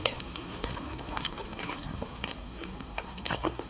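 Mouth chewing a bite of sushi with the lips closed: a run of short, soft mouth clicks and smacks, loudest about three and a half seconds in.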